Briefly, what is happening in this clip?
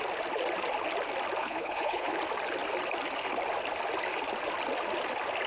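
Shallow stream running fast over rocks: a steady, even babble of flowing water.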